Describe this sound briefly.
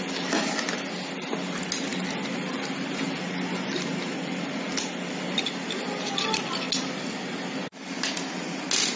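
Irregular metallic clicks and clinks of an electric iron's small metal parts, its terminal plate, nuts and pliers, being handled and set down on a hard tabletop.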